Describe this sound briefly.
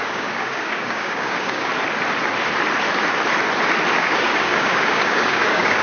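Large audience applauding at length.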